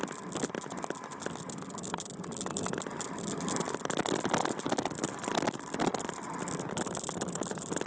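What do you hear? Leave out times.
Vehicle driving over a rough, rutted dirt track: the engine runs steadily under a constant rumble and rattle of the bumpy ground.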